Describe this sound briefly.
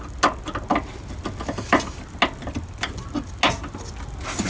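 Irregular small metallic clicks and taps from machine screws and little nuts being handled and fitted to bolt a boost solenoid in place.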